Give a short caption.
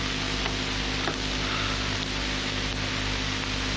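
Steady hiss and low electrical hum of an old film soundtrack between lines of dialogue.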